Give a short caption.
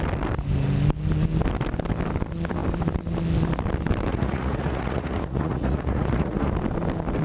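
F450 quadcopter's four brushless motors and 9047 propellers buzzing, heard from the onboard camera.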